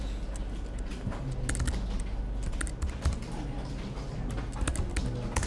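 Typing on a computer keyboard: separate keystroke clicks, unevenly spaced, about two a second.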